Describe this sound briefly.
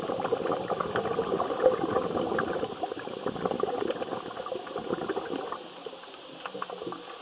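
A scuba diver's regulator exhaling, recorded underwater.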